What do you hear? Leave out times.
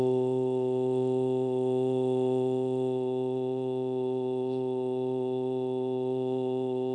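A man's low, steady closed-mouth hum, the long 'mmm' of a chanted Om, held on one pitch and slowly fading.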